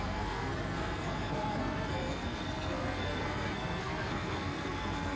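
Favretto MC-130 surface grinder running: a steady mechanical whir with a low, even hum.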